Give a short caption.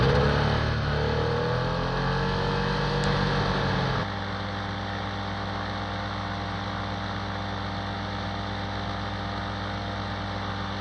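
Stratus IIB microlight's engine and propeller running just after start-up.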